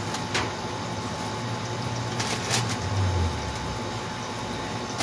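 Pork ribs sizzling on a hot foil-covered charcoal grill as they are laid down, a steady hiss broken by a few light clicks.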